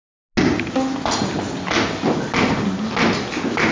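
Sharp knocks in a steady even beat, about three every two seconds, beginning abruptly half a second in, as a tempo is kept by stomping or clapping.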